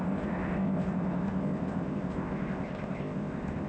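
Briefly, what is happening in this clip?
A steady low hum over a hiss of room noise, with faint soft ticks from hands shaping minced kabab meat.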